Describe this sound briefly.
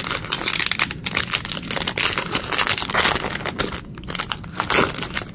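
The foil wrapper of a 2022 Topps Chrome Sonic baseball card pack being torn open and crinkled by hand: a dense crackle with a few sharper rips.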